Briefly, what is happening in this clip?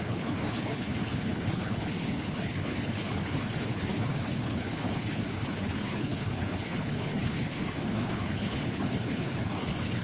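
DMG Gildemeister CTX 400 S2 CNC turning lathe running behind its closed guard door: a steady, even mechanical noise.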